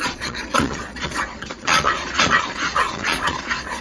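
Metal spoon stirring a thick cream sauce in a small saucepan: irregular wet scrapes and slops against the pan, a few each second.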